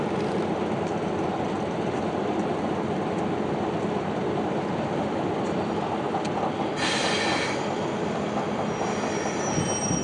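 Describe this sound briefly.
Diesel locomotive rumbling steadily.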